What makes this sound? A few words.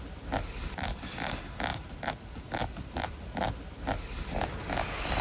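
clock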